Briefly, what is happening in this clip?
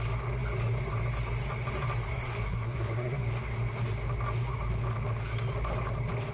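OL49 steam locomotive pulling slowly away with a train, heard up close from beside its driving wheels: a loud, steady mix of running gear and exhaust.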